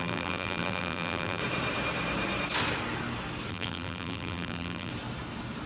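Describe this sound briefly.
Clausing Colchester 15-inch gap-bed lathe running with a steady gear hum and a thin high whine.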